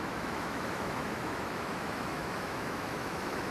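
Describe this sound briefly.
Steady rush of ocean surf, waves breaking and whitewater washing toward the beach, with wind rumbling on the microphone.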